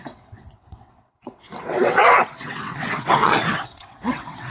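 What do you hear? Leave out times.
Two dogs, one a beagle, play-fighting.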